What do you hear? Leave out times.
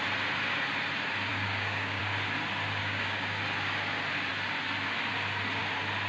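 Marble polishing machine.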